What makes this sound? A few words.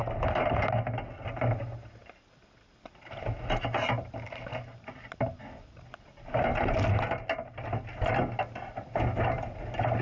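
crab trap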